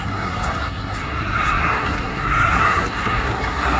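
Toy RC Grave Digger monster truck's motor whining as it drives, louder from about one to three seconds in, over a low rumble.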